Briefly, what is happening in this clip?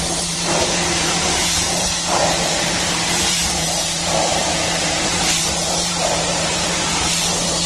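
Carpet steam cleaner's (hot-water extraction) stair tool worked over carpeted stair treads: a steady hiss of spray and suction over the machine's steady hum.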